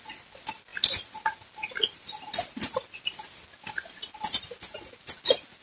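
Light rain: scattered raindrops and drips ticking irregularly, a few a second, with one louder drop about a second in. Faint overall.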